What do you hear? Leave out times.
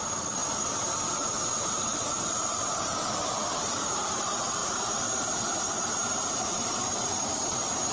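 Steady industrial machinery noise of a pipe-welding plant, with a constant high-pitched whine over it.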